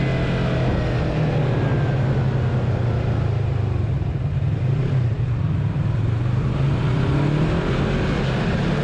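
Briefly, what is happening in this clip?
Yamaha MT-03 motorcycle engine under way.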